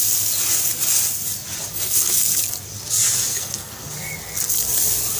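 Wet charcoal ash crumbled by hand and dropped into a basin of shallow water: gritty crunching and pattering in uneven bursts.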